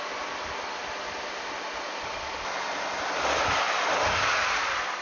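Honda Accord F23A1 four-cylinder engine idling steadily, freshly restarted after a timing belt and water pump replacement and running smoothly without shaking. A louder rushing noise swells for about a second and a half past the middle.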